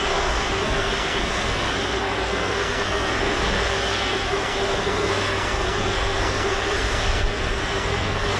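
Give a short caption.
Rolls-Royce Trent 700 turbofans of an Airbus A330-343 running at taxi idle, a steady jet whine.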